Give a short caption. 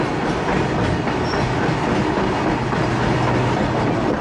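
Open-top freight wagons rolling past close by, a continuous rushing clatter of wheels over the rails.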